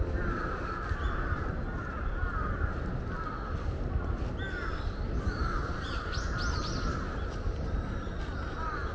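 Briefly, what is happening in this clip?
Crows cawing over and over, with higher bird chirps in a couple of spells, over a steady low rumble.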